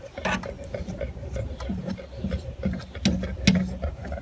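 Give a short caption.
Metal grooming comb drawn up through the long hair on a Newfoundland dog's front foot: faint, uneven ticks and rustling strokes.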